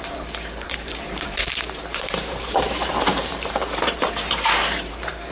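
A cardboard diamond painting kit box being opened and its packaging handled: rustling and crinkling, with scattered light clicks and one sharp snap about one and a half seconds in, the loudest sound.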